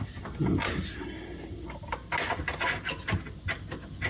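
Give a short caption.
Handling noise: scattered light clicks and knocks as an ice maker's bin thermistor and its thin wire are worked loose from a plastic bracket inside the bin.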